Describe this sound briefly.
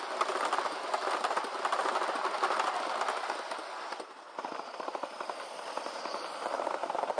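Large-scale model train rolling past close by, its wheels making a rapid, continuous clatter over the rail joints.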